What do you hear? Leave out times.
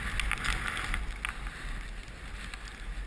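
Snowboard riding through deep powder: the board hissing through the snow, swelling and fading with each turn. Scattered sharp knocks come through.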